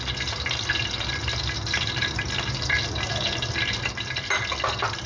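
Cooking oil heating in an aluminium pressure cooker, sizzling and crackling faintly, with a few sharper pops about four and a half seconds in; the oil is hot and ready for frying.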